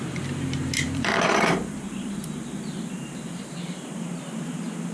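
A single click about a second in, then a brief clatter of small metal clinks, like small nuts and bolts being handled on a workbench.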